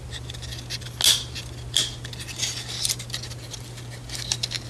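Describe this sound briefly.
Clicks and light scrapes of small parts being worked into a polymer pistol frame by hand as the trigger pin is fitted.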